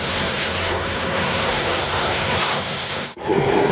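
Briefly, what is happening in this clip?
Compressed-air vacuum excavator running: a loud rushing hiss of air and suction over the steady drone of an engine.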